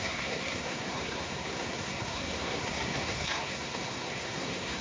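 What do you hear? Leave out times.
Homemade band sawmill running steadily on its engine while a teak board is fed through the band blade and sawn.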